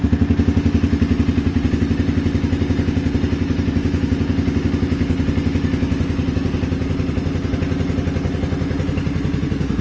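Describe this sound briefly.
Yamaha Vixion Lightning's 150 cc single-cylinder four-stroke engine idling steadily.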